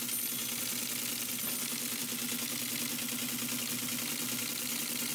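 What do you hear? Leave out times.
Teletype Model 33 KSR printing a file directory listing sent from the computer at 110 baud: a fast, even clatter of the typing unit over the steady hum of its motor.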